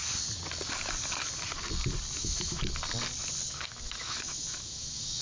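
Steady high-pitched chorus of insects, with a few dull low bumps and faint clicks, the loudest bumps about two and three seconds in.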